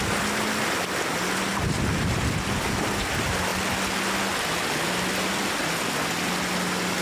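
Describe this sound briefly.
Floodwater running in a sheet over a road edge into shallow water: a steady rushing wash.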